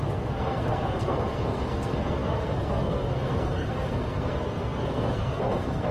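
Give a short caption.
Train running steadily: a continuous low rumble of wheels on rail with an irregular rattle over it.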